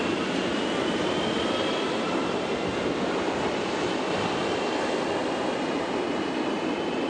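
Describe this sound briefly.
Cologne Stadtbahn tram pulling out of an underground station: a loud, echoing rumble of wheels and traction motors, with the motor whine rising in pitch as it accelerates.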